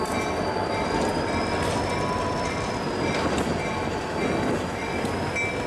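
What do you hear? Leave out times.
Freight train rolling slowly past close by, with New York, Susquehanna & Western locomotive No. 3040 and its string of covered hopper cars. The wheels squeal steadily on the rails, the squeal wavering gently up and down in pitch, and scattered sharp clicks come from the wheels.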